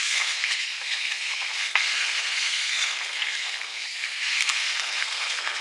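Mountain bike riding fast down a dry dirt and gravel trail: the steady hiss of knobby tyres rolling over the dirt, with rattles from the bike and a couple of sharp clicks, about one and a half and four and a half seconds in.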